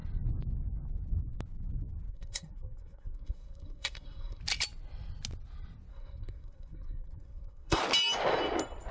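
A few sharp metallic clicks from the Auto-Ordnance 1911 being handled. About seven and a half seconds in comes one .45 ACP pistol shot, followed by the ring of a struck steel plate target.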